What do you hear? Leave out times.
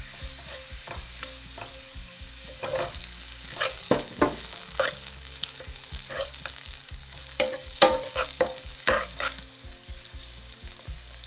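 Olive oil sizzling steadily in a non-stick frying pan as garlic, chili and broad beans fry, with a wooden spatula scraping and tapping against the pan again and again, in bunches.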